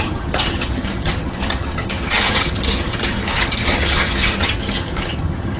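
Small craft supplies being handled and sorted: a run of light clicks and rustles, with one sharper click about two and a half seconds in, stopping about a second before the end.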